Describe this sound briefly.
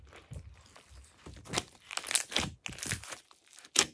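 Glossy slime mixed with foam beads and glitter being kneaded, folded and stretched by hand, giving an irregular run of sticky pops, crackles and crunches as air pockets burst and the beads are crushed.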